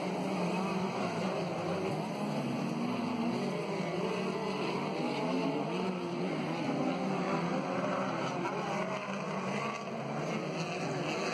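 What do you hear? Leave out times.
Engines of several dirt-track race cars running hard around a speedway oval, loud and continuous, their pitch rising and falling as the cars accelerate and back off through the laps.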